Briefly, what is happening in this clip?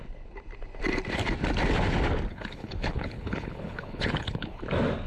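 Seawater sloshing and splashing around a bodyboarder's action camera held at the waterline as he paddles through the swell, in uneven surges.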